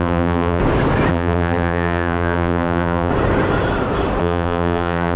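Steady riding noise from a Yamaha R15M motorcycle under way: a constant rush of wind and engine with no change in level, picked up by a mic inside the rider's helmet.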